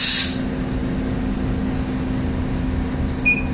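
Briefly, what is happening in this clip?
KD-G030 compressed-air ionizer gun blowing a burst of ionized air at 0.2 MPa.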